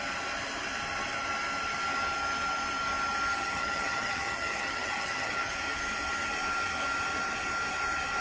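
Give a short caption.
Handheld craft heat tool blowing steadily, a constant rush of air with a thin high whine, used to dry a napkin decoupaged onto paper.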